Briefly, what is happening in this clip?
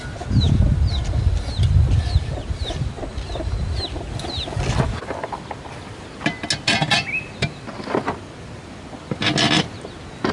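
Handling noise from a rubber tyre and rusty steel wheel rim being worked by hand.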